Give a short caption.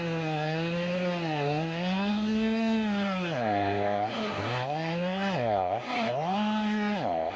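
Stihl 023 two-stroke chainsaw cutting through logs.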